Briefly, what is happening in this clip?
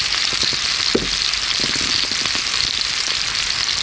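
A thick wagyu steak sizzling steadily in a skillet over a wood fire, with a few sharp pops along the way.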